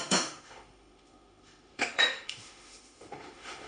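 Metal hand-mixer beaters knocked against a glass mixing bowl: two ringing clinks at the start, then after a short pause two sharper clatters about two seconds in, followed by softer scraping.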